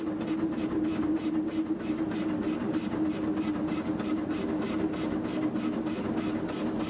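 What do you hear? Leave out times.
Shay geared steam locomotive working under steam, heard from inside the cab: a rapid, even exhaust beat over a steady hum.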